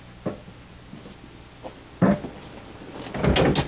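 A sharp knock about two seconds in, then a door being opened, its handle and latch rattling in a quick run of clicks near the end.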